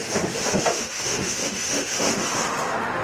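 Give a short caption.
Irregular rubbing and soft knocks of samsa dough being handled on a wooden board.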